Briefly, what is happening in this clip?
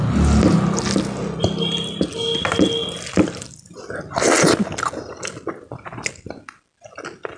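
Close-miked chewing of a mouthful of rice and Bengali vegetable dishes eaten by hand, with many short crunches and mouth clicks.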